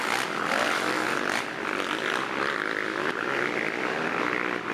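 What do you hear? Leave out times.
Motocross bikes racing past on a dirt track, several engines revving hard, their pitch rising and falling continuously as riders accelerate and back off through the corners and climbs.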